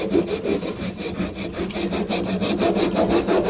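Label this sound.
rasp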